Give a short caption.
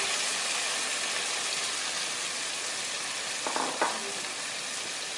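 Marinated goat meat sizzling in hot oil in a kadai.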